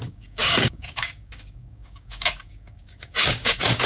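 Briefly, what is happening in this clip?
Metal and plastic parts of a Makita 9237C polisher clicking and knocking against each other and the workbench as it is reassembled by hand, with several bursts of quick rattling clicks.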